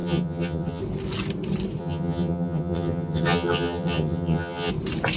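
Dry banana-leaf wrapper crackling and rustling as it is torn and peeled off a bánh gai sticky-rice cake by hand, with a sharp click about five seconds in.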